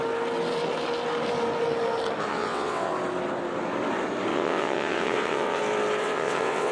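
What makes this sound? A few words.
race car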